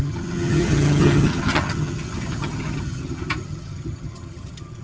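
Off-road Jeep engine revving up and back down about a second in as it works over a rock obstacle, with a scatter of sharp clicks and cracks after it. The engine then eases off and the sound drops.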